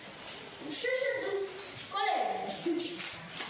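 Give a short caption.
Children's voices speaking in short phrases with pauses between them.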